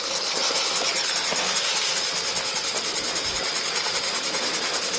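Muncaster model table steam engine running on steam from a small gas-fired boiler: a steady, fast, even chuffing with a hiss. It is running slower than usual because boiler pressure has fallen to about 30 psi after a top-up of cold water.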